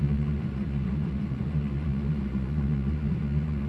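Steady low engine rumble heard from inside a pickup's cab while a Timbco feller buncher works ahead, spraying water with its saw head.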